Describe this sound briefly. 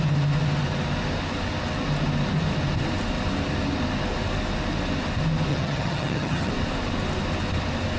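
Steady background noise with no speech.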